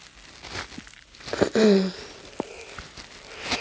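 Soft rustling and crinkling from body and clothing movement as clasped hands circle at the wrists, with one short hummed voice sound about two seconds in.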